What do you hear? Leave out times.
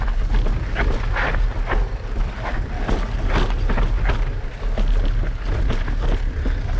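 Electric mountain bike ridden over rough trail: a steady low rumble of wind and vibration on the rider's camera microphone, with frequent rattles and knocks from the bike over the ground.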